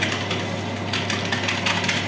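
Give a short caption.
Spiral dough mixer running with a steady motor hum as its hook churns wet flour dough, while a stream of water splashes into the steel bowl.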